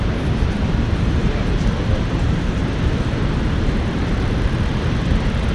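Steady rushing of the Rhine's turbulent whitewater below the falls: an even, unbroken noise, heaviest in the low rumble.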